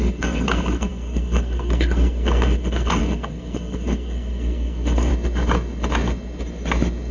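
Metal lightsaber emitter being screwed by hand onto a metal hilt: faint, scattered clicks and light scrapes of the threads and of the parts being handled.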